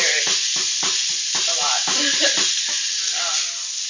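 Food sizzling in a frying pan, a steady hiss, with an indistinct voice over it.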